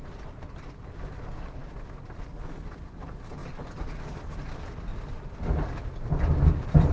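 Class C motorhome creeping over a rough dirt road, heard from the cab: a low road rumble with rattling. About five and a half to six and a half seconds in it gets louder and rougher, a scraping bump as the long rear overhang drags on the ground.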